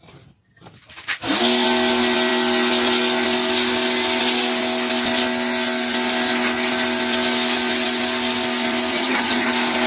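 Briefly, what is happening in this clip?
Pressure washer running steadily, its water jet hissing against aluminum casts.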